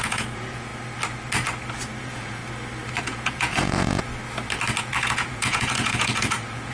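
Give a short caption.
Computer keyboard keys being pressed in several quick runs of clicks with short pauses between, as a file is edited.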